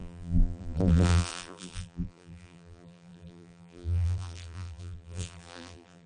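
Crinkling and rustling of paper packaging and a plush dog toy being handled, loudest in a short burst about half a second in. A low rumble of handling noise follows about three and a half seconds in.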